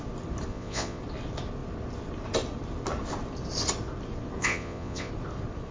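Scattered quiet, wet clicks and smacks of a mouth chewing snow crab meat, irregular and spaced about half a second to a second apart.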